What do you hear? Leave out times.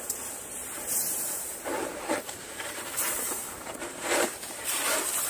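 A snow shovel scraping and pushing snow across a mobile home's roof, with loads of snow sliding off the edge onto the drifts below. It comes as irregular scrapes and swishes.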